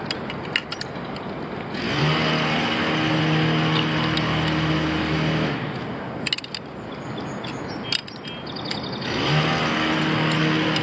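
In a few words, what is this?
motor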